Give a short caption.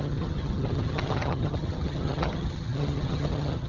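Loud, steady wind noise buffeting the microphone over the low rumble of a car driving along the road.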